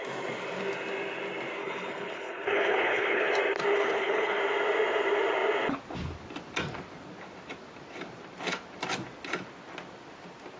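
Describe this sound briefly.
Static hiss from the speaker of a Jensen J56-BWR portable CRT TV tuned to no signal.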